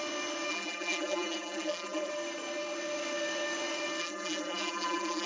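Fulltek PA-3713 CNC machining center's spindle running at speed with its router bit cutting solid wood: a steady whine with several fixed tones over a constant rushing noise.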